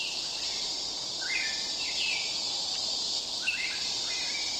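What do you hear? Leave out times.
Forest night ambience.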